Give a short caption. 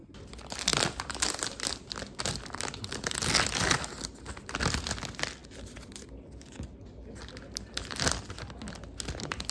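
Plastic ice-cream wrapper crinkling and rustling in quick irregular bursts as it is torn open and handled.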